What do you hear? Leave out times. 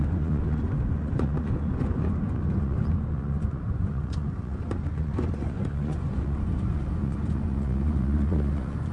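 Fiat Tempra station wagon being driven, heard from inside the cabin: a steady low engine and road rumble.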